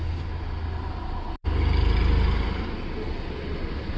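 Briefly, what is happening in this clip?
Car driving, its engine and road noise heard from inside the cabin as a steady rumble that grows gradually louder.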